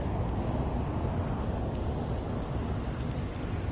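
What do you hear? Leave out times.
Steady rush of water pouring through a dam's open spillway gates and churning below them.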